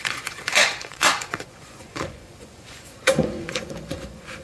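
Paper craft pieces handled on a cutting mat: two sharp taps about a second in, half a second apart, then light paper rustling and small ticks as the layered pieces are pressed down by hand.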